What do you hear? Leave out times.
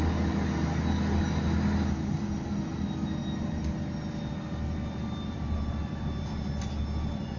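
Interior of a Scania N113DRB double-decker bus under way: its six-cylinder diesel drones with road rumble through the saloon.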